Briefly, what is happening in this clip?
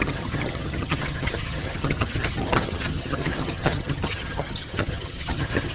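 Mountain bike riding over a dry, leaf-covered dirt trail: tyres crunching through leaves, with the bike rattling and knocking over bumps in a quick irregular run of clicks over a low rumble.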